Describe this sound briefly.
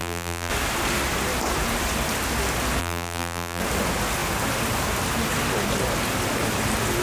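Steady hiss of rain falling, with a few sharp snaps from the kyudo archers' shooting.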